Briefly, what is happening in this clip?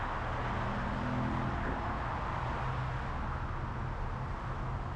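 Car driving at highway speed: steady tyre and road noise with a low, even engine drone.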